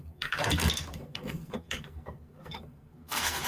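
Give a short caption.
Scattered clicks, knocks and rustles of things being handled and set down.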